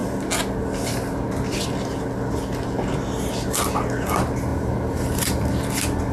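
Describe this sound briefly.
Hand scissors snipping.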